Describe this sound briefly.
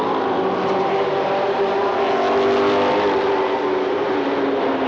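A pack of late model stock cars racing, their V8 engines running together. Several engine notes overlap, with pitches rising and falling as the cars go by.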